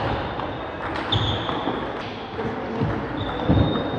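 Table tennis ball tapping back and forth between rackets and the table during a rally, echoing in a large hall, with the faint taps of other games behind.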